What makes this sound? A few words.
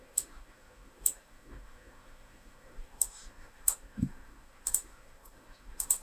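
computer mouse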